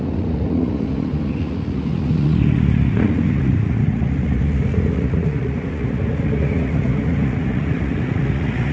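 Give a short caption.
Road traffic passing below on a busy street.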